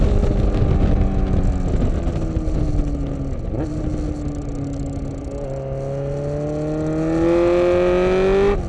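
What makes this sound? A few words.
motorcycle engine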